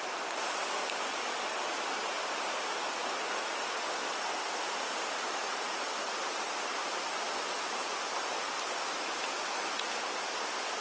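Steady rushing noise with no pitch, with two faint sharp ticks, one about one and a half seconds in and one near the end.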